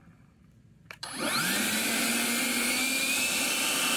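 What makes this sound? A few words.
leaf blower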